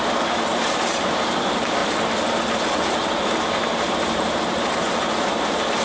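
Steady engine and tyre noise inside a cargo truck's cab cruising at highway speed, an even rumble with a faint steady hum.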